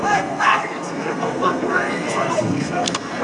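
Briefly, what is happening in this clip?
Spectators' voices talking and calling out over one another, with no single voice clear enough to make out words.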